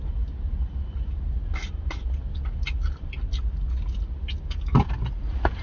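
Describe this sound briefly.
Close-up chewing and wet mouth clicks from eating a smoked chicken wing, over a low steady hum.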